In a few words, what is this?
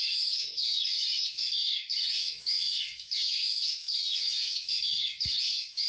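nestling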